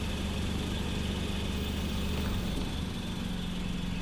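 A vehicle engine idling steadily with a low hum; the deepest layer of the hum drops away about two and a half seconds in, leaving a steady low drone.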